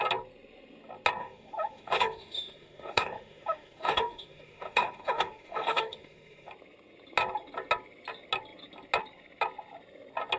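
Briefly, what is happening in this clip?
Irregular clicking and ticking recorded underwater.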